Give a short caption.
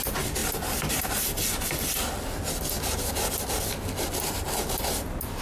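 Toothbrush bristles scrubbing the ribbed plastic cover of a semi-automatic washing machine: quick, irregular back-and-forth rasping strokes with scattered sharp clicks.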